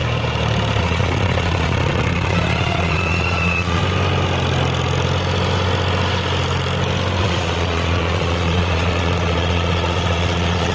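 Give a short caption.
Farm tractor's diesel engine running steadily under load as it slowly pulls a heavily loaded sugarcane trolley.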